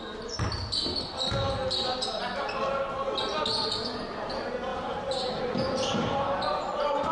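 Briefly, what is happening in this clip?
Indoor basketball game: a basketball bouncing on the gym floor amid players' and spectators' voices and calls, echoing in the large hall.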